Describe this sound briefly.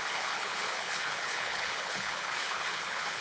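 Large concert audience applauding.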